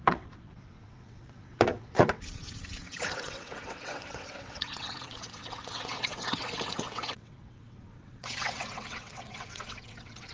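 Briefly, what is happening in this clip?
Water running and trickling down a marble-run waterslide, in several stretches that start and stop abruptly.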